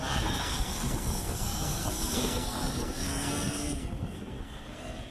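Dual-sport motorcycles pulling away on a gravel road, their single-cylinder-style engine note rising as they accelerate about one and a half seconds in. The sound then fades as they ride off, with wind rumbling on the microphone throughout.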